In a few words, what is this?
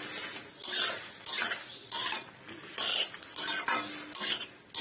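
spatula stirring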